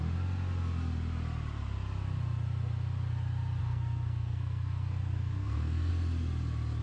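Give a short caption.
Dodge Neon SRT-4's turbocharged 2.4-litre four-cylinder with a Borla exhaust, running at low revs as the car pulls away slowly on its newly fitted clutch. The engine note drops and rises several times as the throttle and clutch are worked.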